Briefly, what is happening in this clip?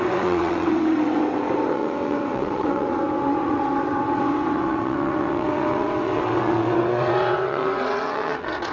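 Alfa Romeo 8C Competizione's 4.7-litre V8 accelerating hard.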